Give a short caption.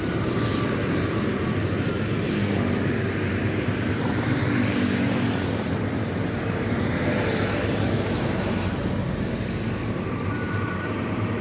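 Steady road traffic noise of trucks and cars passing.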